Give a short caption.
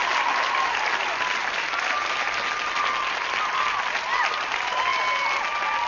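A large audience applauding with cheering voices over the clapping.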